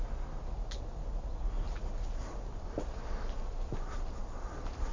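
Insects trilling steadily and high-pitched in summer vegetation, with a few light footstep taps on paving.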